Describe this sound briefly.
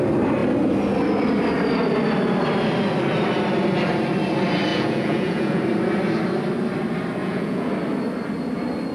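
An aircraft flying over.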